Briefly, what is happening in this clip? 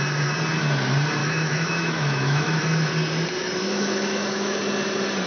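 Eureka Bravo II 12-amp upright vacuum cleaners running in two turns.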